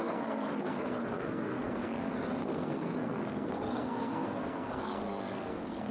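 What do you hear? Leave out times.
NASCAR stock cars' V8 engines running hard as a field of cars passes one after another, the engine notes repeatedly sliding down and climbing back up in pitch as the cars shift down and accelerate through the corners.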